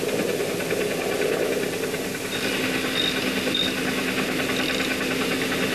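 Ratchet wrench clicking in a fast, even run of ticks as it tightens a bolt on a metal tie-down fitting, over a steady low machine hum that comes in about two seconds in.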